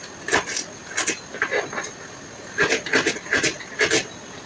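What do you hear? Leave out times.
Kitchen knife slicing ginger on a wooden chopping board: irregular knocks of the blade on the board, some single and some in quick runs, with a pause between runs.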